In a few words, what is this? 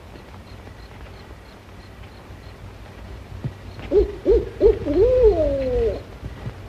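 owl hoot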